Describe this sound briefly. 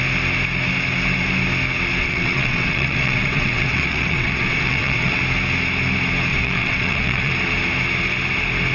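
Cessna 182 light aircraft in flight.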